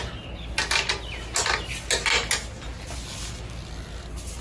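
Several short clicks and scrapes of hands fitting a bulb into a Royal Enfield Bullet's tail-light housing, the loudest and sharpest about two seconds in.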